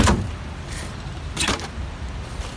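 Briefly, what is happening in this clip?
A few light knocks and handling noises.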